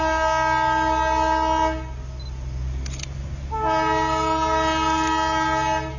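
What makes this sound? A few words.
train horn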